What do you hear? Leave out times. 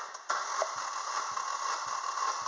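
Chevrolet Lacetti 1.6-litre 16-valve four-cylinder engine being cranked by its starter for a compression test, not firing.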